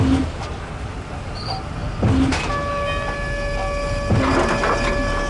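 Sharp metallic clanks of railway rolling stock, one about every two seconds. A steady pitched tone like a distant horn is held for a few seconds from about halfway through.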